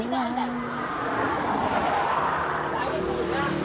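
A vehicle passing on the concrete road. Its tyre and engine noise swells to a peak about two seconds in, then fades.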